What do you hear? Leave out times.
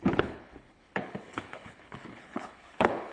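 A cardboard gift box being opened and its packaging handled: a string of sharp knocks and scrapes of the box and lid, with paper rustling between them.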